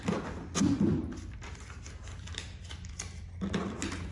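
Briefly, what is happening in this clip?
Paper banknotes being handled and unfolded by hand: irregular bursts of rustling and crinkling with short sharp clicks, separated by quieter pauses.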